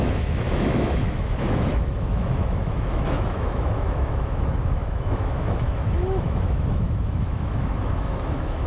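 A car driving along a road: a steady, loud rumble of road and engine noise, heaviest in the low range.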